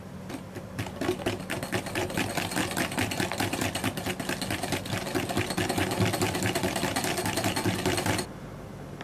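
Wire balloon whisk beating a wet butter, sugar and egg mixture in a glass bowl: a fast, continuous clatter of the wires striking and scraping the glass. It starts about half a second in and stops abruptly near the end.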